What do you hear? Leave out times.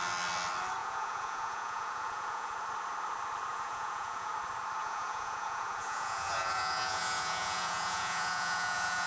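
Jooltool sharpening system's motor running steadily with a whine, and an edge being ground against its spinning abrasive disc.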